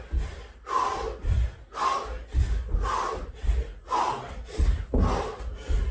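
Jump lunges on a carpeted floor: the feet thud down about twice a second, and each second or so comes a sharp, effortful exhale of hard breathing.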